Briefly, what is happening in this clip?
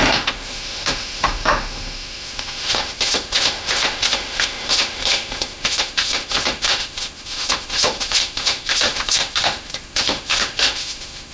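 A deck of oracle cards being handled and shuffled by hand.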